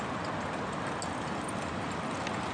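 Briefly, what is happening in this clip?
Pair of carriage horses moving across a dirt arena while pulling a four-wheeled carriage: faint hoofbeats and wheel noise under a steady background hiss.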